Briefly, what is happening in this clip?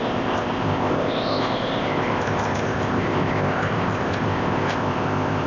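Small birds chirping and tweeting on and off over a steady background rumble of distant city and railway noise.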